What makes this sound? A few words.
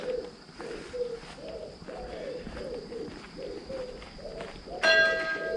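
bell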